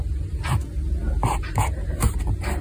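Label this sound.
paper rubbing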